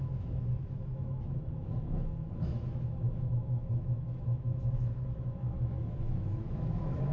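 Cabin sound of a 2006 New Flyer E40LFR electric trolleybus under way: a steady low hum and rumble from the drive and road, with a faint steady whine above it and a few light clicks.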